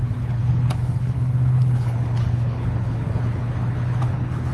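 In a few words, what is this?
motor hum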